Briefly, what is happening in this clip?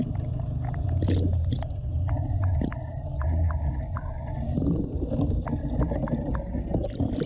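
Muffled underwater rumble as a wire crab pot with a camera on it is hauled up through the water.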